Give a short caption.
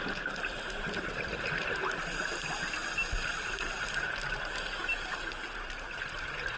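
Underwater sound picked up by a GoPro Hero 3 in its waterproof housing.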